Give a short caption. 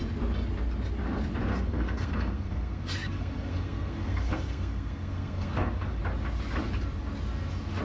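Excavator's diesel engine running steadily under load, heard from inside the cab, as the boom and bucket work. Scattered clanks and rattles come as the bucket dumps soil and swings.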